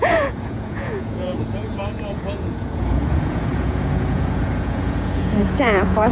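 Low motor-vehicle engine rumble that gets stronger about halfway through, with brief voices at the start and the end.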